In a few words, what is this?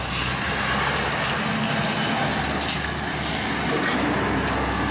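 car engine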